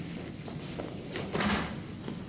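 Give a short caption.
A few knocks and bumps of office furniture, a desk and chair being handled.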